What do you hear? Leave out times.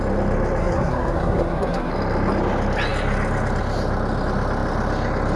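Compact tractor engine running steadily while its front loader lowers a load.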